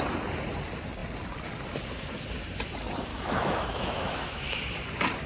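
Sea waves washing onto the shore, with two swells of surf, one right at the start and another about three and a half seconds in.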